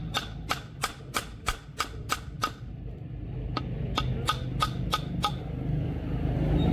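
A run of sharp, evenly spaced knocks, about three a second: about ten, a pause of about a second, then six more.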